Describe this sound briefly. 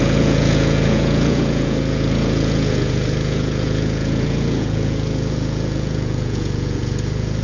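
Gasoline walk-behind rotary lawn mower running steadily while cutting tall ragweed, growing fainter as it moves away. A couple of brief sharp ticks sound through it.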